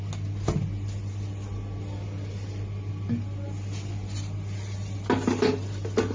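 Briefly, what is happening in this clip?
Steel mixer-grinder jar and its lid clinking and knocking as they are handled and set on the base.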